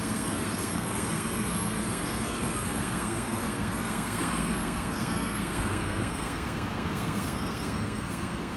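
Steady low rumble and hiss of a vehicle in motion, even throughout.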